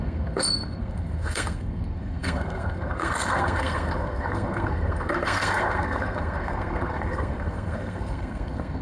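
A plastic pizza-shaped pet toy with bug figures on metal coil springs is knocked about. There is a sharp click with a brief metallic ring about half a second in, then another click, then two rattling stretches of plastic-and-spring clatter.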